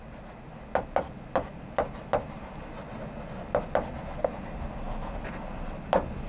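Writing on a blackboard: a series of short, sharp taps as strokes strike the board, about nine in irregular clusters, over a faint steady room hum.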